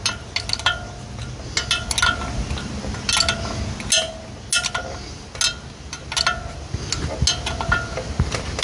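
A metal spanner clinking against the fan bolts as they are snugged up a little at a time. There are about a dozen sharp, ringing clinks, spaced irregularly, roughly one every half second to second.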